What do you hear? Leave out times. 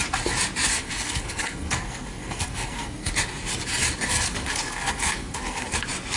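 Fingertips rubbing excess warm hot glue off the laser-cut dome of a model water tower kit: faint scratchy rubbing with light scrapes and small ticks, in irregular strokes.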